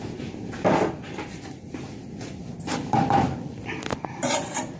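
A metal spoon stirring a thick chocolate topping mixture in a saucepan, scraping and knocking against the pan, with sharp clinks about a second in and again just after three seconds.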